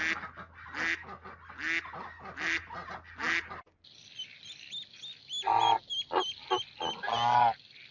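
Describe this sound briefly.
Swans calling.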